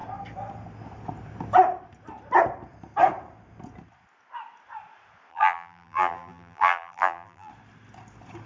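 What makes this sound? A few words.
dog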